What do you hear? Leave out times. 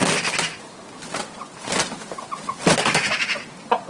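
Two roosters, a Thai game rooster and a mottled bantam, sparring.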